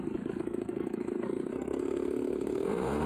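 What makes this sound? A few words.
model airplane engine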